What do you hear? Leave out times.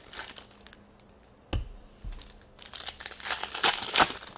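Upper Deck hockey trading cards sliding and rubbing against one another as a stack is flipped through by hand: two spells of quick rustling, with a few dull knocks between them.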